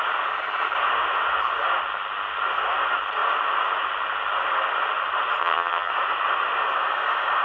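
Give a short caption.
CB radio receiver's speaker giving a steady static hiss, its squelch open on FM.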